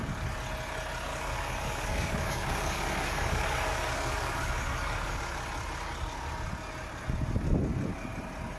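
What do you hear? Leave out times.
Volvo FM 450 truck's 13-litre six-cylinder diesel idling steadily.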